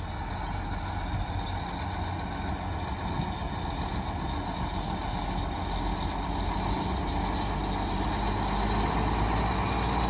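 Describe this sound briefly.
Big diesel truck tractors driving slowly past in a parade line.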